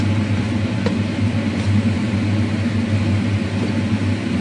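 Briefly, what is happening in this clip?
Eggs sizzling in hot oil in a non-stick pan while they are scrambled with a spatula, which scrapes and taps against the pan now and then.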